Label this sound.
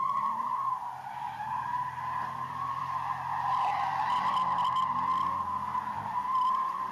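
car tyres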